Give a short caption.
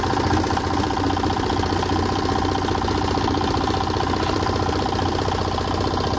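The water-cooled diesel engine of a concrete mixer running steadily at a constant speed.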